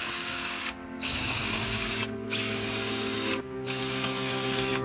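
DeWalt cordless drill/driver spinning a socket on a wheel lug in four runs with brief pauses, its motor whine rising as each run starts and falling as it stops.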